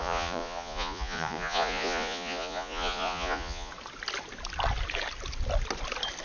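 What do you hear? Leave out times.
Double-bladed kayak paddle dipping and splashing in calm river water, stroke after stroke, as the kayak moves along.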